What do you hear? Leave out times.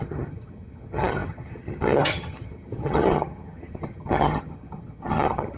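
Key opener peeling the sealed metal tear strip off a military ammunition spam can.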